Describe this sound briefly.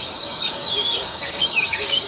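Many small birds chirping and calling at once, a dense chorus of quick, high chirps over a light outdoor hiss.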